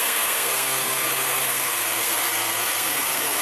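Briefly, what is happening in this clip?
Flash Laser FL-1390 laser cutting machine running while it cuts sponge foam: a steady rushing hiss of blown air, with faint short low tones coming and going as the head moves.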